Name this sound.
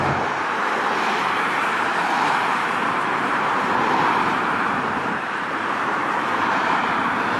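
jet airliner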